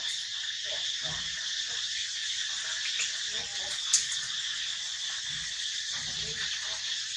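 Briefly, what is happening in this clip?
Steady, high-pitched insect chorus.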